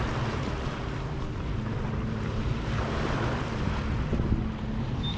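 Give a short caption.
Surf washing onto a sandy beach.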